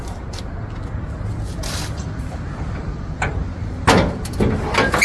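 Handle and latch clicks as a wooden camper door is opened, then a loud knock about four seconds in with a quick run of metal clatter and a short squeak as the pickup's tailgate is unlatched, over a steady low rumble.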